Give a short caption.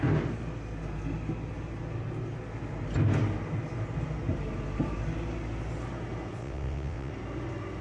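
Heavy trucks running and moving through a yard: a steady low diesel rumble.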